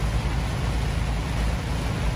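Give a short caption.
Heavy rain and road noise inside a moving semi-truck cab, a loud, even hiss over a low rumble.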